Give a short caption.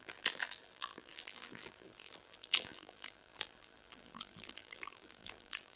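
Close-miked eating sounds of a man eating fish pepper soup with his fingers: wet chewing, lip smacks and clicks, with a few louder sucking bursts.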